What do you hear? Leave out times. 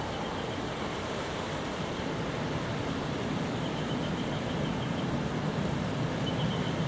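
Steady rush of wind and churning water on a cruise ship's deck.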